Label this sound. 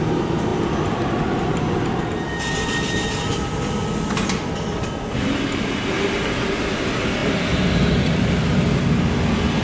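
shirt press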